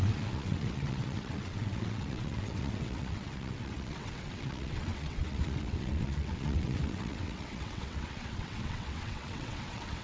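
Thunder rumbling low, loudest at the start and slowly dying away, over steady rain.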